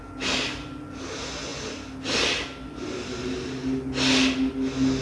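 A person doing slow Bhastrika (bellows) breathing: three forceful breaths through the nose, about two seconds apart, with softer breaths in between.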